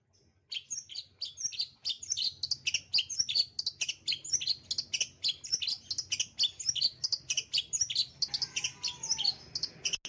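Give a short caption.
Long-tailed shrike (cendet) calling: a fast run of chattering notes.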